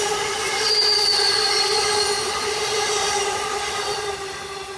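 Amtrak passenger train rolling past and drawing away, with a steady ringing whine from the wheels and rails and a brief high squeal about a second in. The sound fades near the end as the last car leaves.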